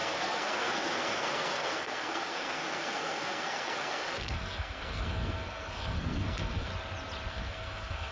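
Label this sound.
stream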